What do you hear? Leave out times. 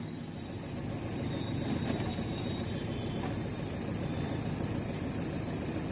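JCB 3DX backhoe loaders' diesel engines running steadily while digging and loading mud.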